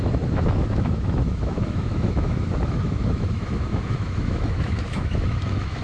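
Wind rushing over the microphone of a moving motorcycle, with the bike running underneath it.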